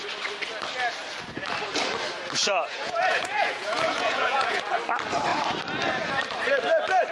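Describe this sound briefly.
Players calling out to each other during a pickup basketball game, with a basketball bouncing on an outdoor concrete court in sharp knocks.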